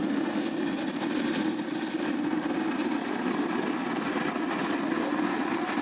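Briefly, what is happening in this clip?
Aircraft engine noise: a steady, loud drone with a thin, high, steady whine above it.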